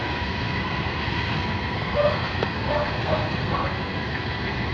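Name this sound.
freight train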